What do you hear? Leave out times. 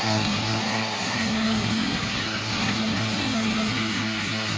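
New Holland tractor running a Pöttinger butterfly mower combination (front mower and twin rear disc mowers) cutting grass: a steady engine drone with an evenly pulsing low hum.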